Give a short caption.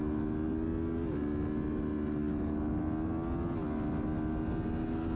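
Twin-cylinder race motorcycle's engine at racing speed from an onboard camera, revving up through the gears with sudden drops in pitch at each shift.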